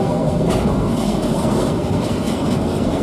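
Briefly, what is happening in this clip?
Loaded container flat wagons of a freight train rolling past close by, wheels clicking and clattering over the rails.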